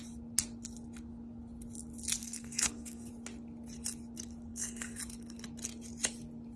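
Scattered short, light scratches and crackles of paper being handled at a drawing desk, over a steady low hum.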